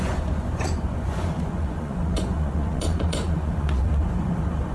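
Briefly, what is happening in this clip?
Scattered light clicks and taps, about six in all.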